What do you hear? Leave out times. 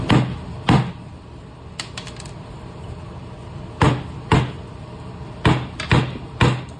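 A small electric fan motor's shaft knocked repeatedly against a wooden workbench to drive the housing off the rotor and bearing.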